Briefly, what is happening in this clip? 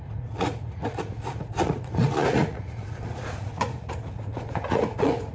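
Scissors cutting and poking through a cardboard box, with irregular snips, crunches and knocks as the box is handled, a few of them louder. A steady low hum runs underneath.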